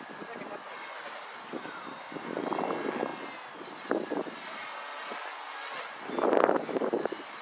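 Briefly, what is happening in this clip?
Walkera V120D02S electric micro RC helicopter flying at a distance, its high motor and rotor whine gliding up and down in pitch as the throttle changes.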